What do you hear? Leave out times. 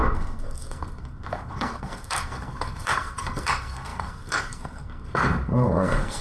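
Hands opening a boxed set of hockey cards: cardboard and packaging rustling and tearing, with irregular sharp clicks and knocks as the box, a plastic card case and the cards are handled.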